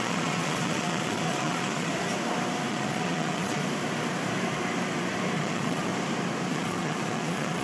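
Steady outdoor background noise at an event: an even hum and hiss that holds level throughout, with no distinct events standing out.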